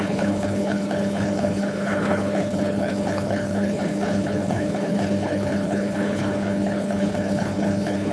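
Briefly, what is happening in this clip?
Steady electrical mains-type hum.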